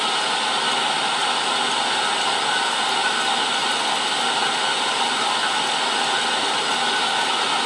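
Milling machine running steadily while drilling a hole in a hinge clamped in its vise.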